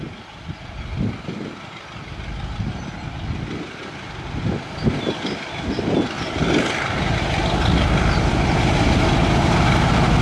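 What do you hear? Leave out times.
A train passing close by on the line.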